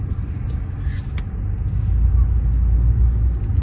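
Car engine and road rumble heard from inside the cabin while driving slowly, growing louder about two seconds in.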